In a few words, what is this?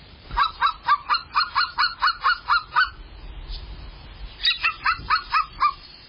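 animal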